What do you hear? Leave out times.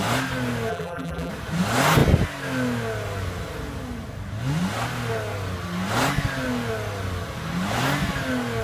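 2014 Lexus ES 350's 3.5-litre V6 heard at the exhaust, idling and revved in about five quick blips.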